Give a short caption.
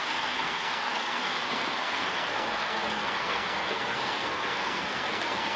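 Lionel O gauge model trains running on three-rail track: a steady whir and rattle of metal wheels rolling over the rails.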